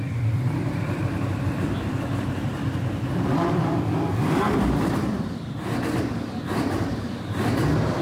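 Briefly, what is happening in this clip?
Supercar engines revved again and again, the pitch climbing and dropping with each blip, with a few short lulls between runs.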